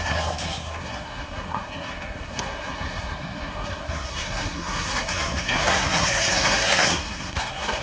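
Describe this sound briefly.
Excavator's diesel engine running under load while it tears apart a wooden grain elevator, with repeated crashes and cracking of falling timber and boards. The engine note deepens a little a few times.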